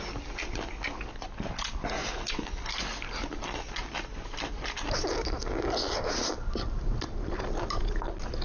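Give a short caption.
Close-miked eating sounds: chewing and slurping mouthfuls of rice, braised chicken wings and green beans, with chopsticks clicking and scraping against the rice bowls.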